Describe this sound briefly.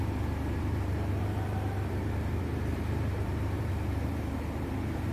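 Steady low machine hum.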